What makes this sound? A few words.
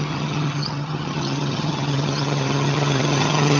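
motor vehicle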